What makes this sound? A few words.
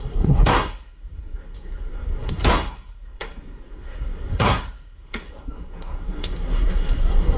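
pistol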